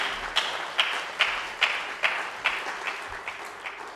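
Audience applauding, with single claps standing out about twice a second, dying away near the end.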